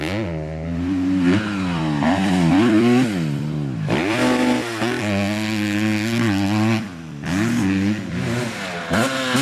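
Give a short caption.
Dirt bike engines revving up and falling back again and again as the throttle is worked around a motocross track, with a few brief drops where the throttle is shut off.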